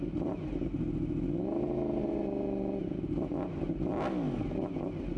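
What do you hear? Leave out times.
Yamaha R1 sportbike's crossplane inline-four engine idling, with several throttle blips that rise and fall in pitch.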